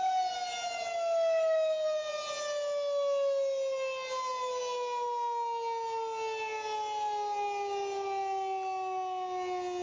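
Federal Signal 2001-130 rotating electromechanical warning siren winding down. Its tone holds for about half a second, then falls slowly and steadily in pitch, and it grows louder and softer every couple of seconds as the rotating horn sweeps past.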